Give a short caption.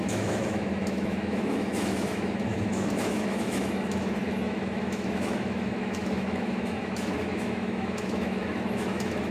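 Soap-making machinery running.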